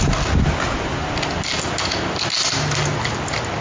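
Short metallic clicks and rattles as a brush cutter's handlebar and its clamp are fitted onto the aluminium drive shaft. The loudest come about one and a half seconds in and again a little later.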